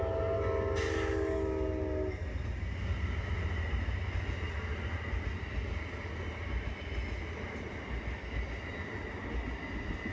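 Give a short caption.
Amtrak diesel locomotive horn sounding for a grade crossing in the standard long, long, short, long pattern, over a faint fast regular dinging from a crossing bell.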